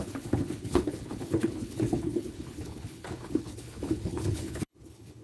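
Barn sounds in a sheep pen: rustling and knocking with short, low, repeated animal calls. It breaks off suddenly about five seconds in, leaving quieter barn sound.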